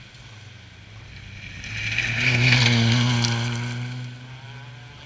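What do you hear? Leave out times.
Rally car engine at full throttle on a gravel stage.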